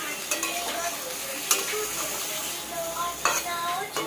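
Cauliflower and potato pieces frying in a steel kadai and being stirred with a spatula: a steady sizzle, with several sharp clicks and scrapes where the spatula strikes the pan.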